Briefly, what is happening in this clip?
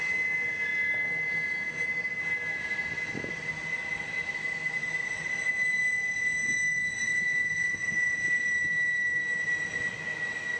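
Double-stack intermodal train of container well cars rolling past, its wheels squealing in several high steady tones over a constant rumble.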